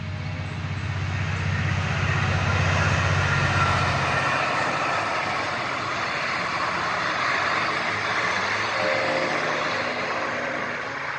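Diesel train passing close by: a deep diesel locomotive engine drone that drops away about four and a half seconds in, over the steady rush of wheels on the rails, which swells twice.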